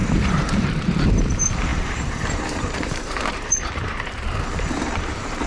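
GT Aggressor Pro mountain bike rolling over a rocky dirt trail: tyre noise and rattling, with a sharp knock about three and a half seconds in.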